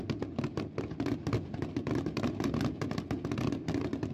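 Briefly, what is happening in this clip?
Aerial fireworks display by Colangelo Fireworks: a dense, unbroken run of shell bursts and crackling.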